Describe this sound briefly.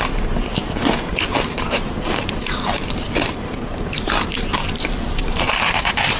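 Refrozen shaved ice coated in green powder being bitten and chewed close to the microphone: a dense run of crisp crunching and crackling.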